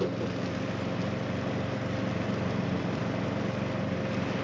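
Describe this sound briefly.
Stiga Tornado 398 ride-on mower's ST 450 petrol engine running steadily as the tractor drives over a leaf-covered track, its cutting deck sweeping up fallen leaves.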